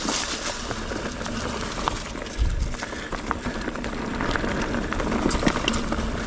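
Ibis Ripley AF mountain bike ridden over a rooty dirt trail: tyre noise on dirt and roots with many scattered clicks and rattles from the bike, and a heavier thump about two seconds in.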